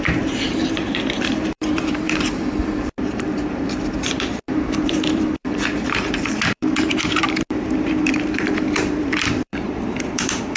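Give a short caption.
Close handling sounds of unboxing: a run of small clicks, taps and paper rustles from a boxed pink wireless keyboard and its USB receiver being pulled from its slot, over a faint steady low hum.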